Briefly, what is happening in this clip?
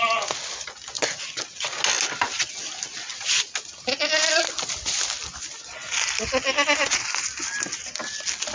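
Goats bleating.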